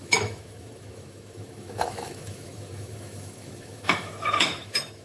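Diced potato going into browned mince in an aluminium pot, with a wooden spoon knocking and scraping against the pot: a sharp knock about a third of a second in, another at about two seconds, and a quick cluster of knocks near the end.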